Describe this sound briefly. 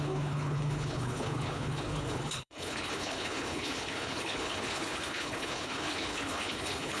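Wet squelching and crumbling of boiled shark flesh being mashed with spice powders by hand in a steel bowl.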